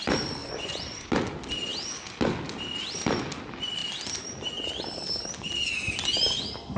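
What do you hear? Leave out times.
Fireworks going off.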